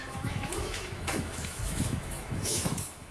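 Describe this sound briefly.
High-pitched voices talking and calling out in the background, like children at play, over short clicks and rubbing from hands working spice into raw catfish in a plastic tub.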